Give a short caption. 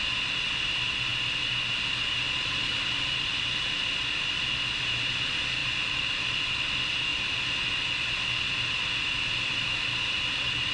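Bell 430 twin-turbine helicopter in flight, heard from outside the airframe: a steady high-pitched turbine whine over a constant low rotor drone and rushing air noise.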